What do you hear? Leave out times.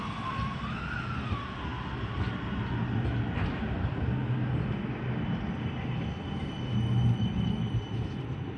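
CAF low-floor light rail tram rolling past at close range.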